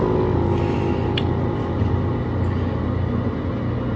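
Steady low background hum, with one faint click about one and a half seconds in.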